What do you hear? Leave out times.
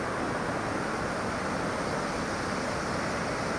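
A river rushing steadily: an even, continuous rush of water.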